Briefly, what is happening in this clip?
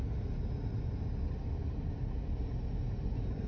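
Steady low rumble of a car driving, heard from inside the cabin: engine and tyre noise on a snowy road.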